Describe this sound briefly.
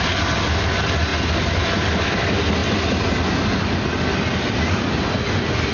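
A train passing close by: a loud, steady rush of wheels clattering over the rails.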